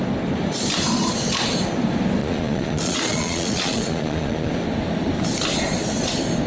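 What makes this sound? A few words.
factory machinery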